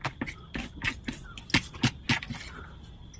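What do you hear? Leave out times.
Close-up eating sounds of a person eating rice by hand: faint, irregular wet clicks and smacks from chewing and from the fingers working the rice.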